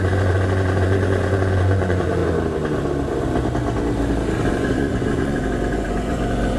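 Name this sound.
outboard motor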